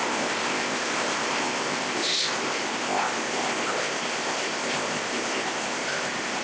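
Steady rushing of a mountain stream running through a narrow rock gorge, with a brief sharp hiss about two and a half seconds in.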